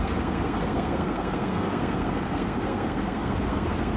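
Steady low background noise, a faint rumbling hiss, with a few faint ticks.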